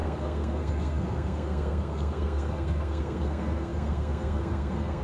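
Bobcat mini excavator's diesel engine running steadily, heard close up from the operator's seat as a loud, even low drone.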